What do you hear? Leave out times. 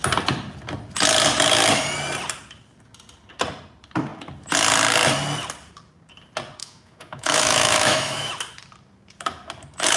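Impact wrench hammering the lug nuts off a truck's front wheel.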